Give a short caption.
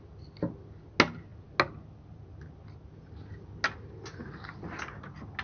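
Handling noises of a tablet mount: scattered sharp clicks and knocks of hard carbon-fibre and plastic parts.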